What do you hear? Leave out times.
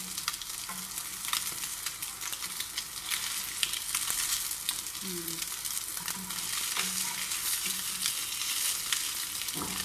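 Egg-dipped bread slices sizzling in a little butter in a non-stick grill pan, with steady crackling throughout. Now and then a metal spatula and fork scrape and tap against the pan as the slices are turned.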